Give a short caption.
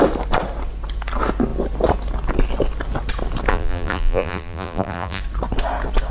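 Close-up eating sounds of a person slurping and chewing instant noodles, with many small wet clicks and smacks.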